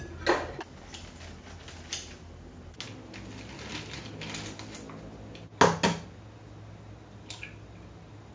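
Dishes and utensils knocking and clattering: two sharp clatters near the start and a loud double clatter a little past halfway, with lighter clinks between.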